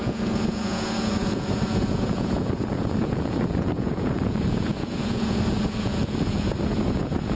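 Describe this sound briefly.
Motors and propellers of a small camera-carrying drone, a steady pitched hum.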